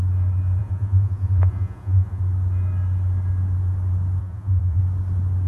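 Deep, steady hum of the great Salvator bell, a large bronze tower bell, still sounding after being struck. Faint higher overtones fade in and out, and there is a single faint click a little under one and a half seconds in.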